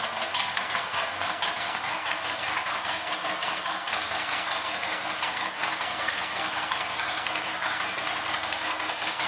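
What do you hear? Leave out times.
Harley-Davidson Sportster 1200 Custom's air-cooled V-twin running steadily at idle through aftermarket Vance & Hines exhaust pipes, loud and even throughout.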